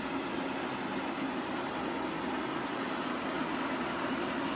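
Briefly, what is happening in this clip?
Electric household rice mill, a Thai Top 4289, running steadily with a constant mechanical hum.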